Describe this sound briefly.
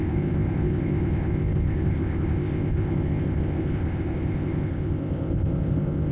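Steady drone inside a Boeing 777-200ER's cabin, engines and air conditioning running, with a constant low hum.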